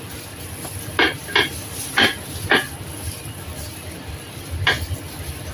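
A few light clicks and knocks on a ceramic serving plate as sushi slices are set down on it by a gloved hand: four close together, then two more spaced out.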